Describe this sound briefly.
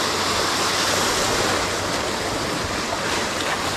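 Waves breaking and washing over jetty rocks.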